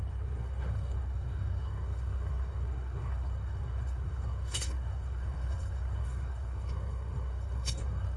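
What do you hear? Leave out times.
Toyota Land Cruiser 80-series engine idling steadily, a low even hum.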